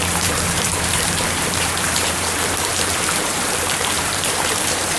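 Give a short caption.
Heavy rain falling steadily: a dense, even hiss with many individual drops striking close by.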